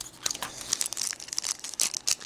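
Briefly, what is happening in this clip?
Plastic trading-card pack wrapper being torn open and crinkled by hand: a dense run of irregular crackles and rustles.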